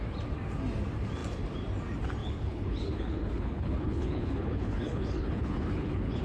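Outdoor ambience: a steady low rumble with short, high bird chirps every second or so and faint distant voices.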